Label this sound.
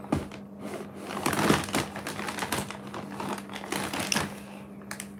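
plastic bag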